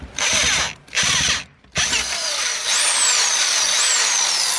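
Handheld power drill boring through the sheet-metal floor pan of a van, with the bit turning in reverse. It runs in a few short bursts, then steadily from about halfway, with two high squeals falling in pitch.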